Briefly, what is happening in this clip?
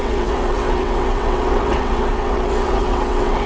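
Class 150 Sprinter diesel multiple unit heard from inside the carriage: a steady engine and equipment drone with a constant mid-pitched hum.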